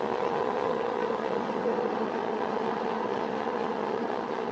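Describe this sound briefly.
Railway turntable turning under load, giving a steady mechanical drone with a low hum.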